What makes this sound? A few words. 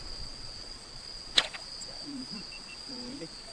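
speargun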